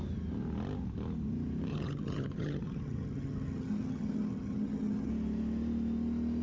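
ATV engine running under changing throttle, its pitch rising and falling for the first few seconds with a few short knocks, then holding a steady, slightly rising drone as the machine rides along a muddy trail.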